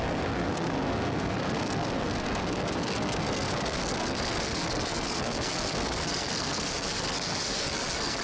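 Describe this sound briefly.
Go-kart's single-cylinder four-stroke clone engine running at speed on track, recorded very loud with heavy wind noise on the microphone.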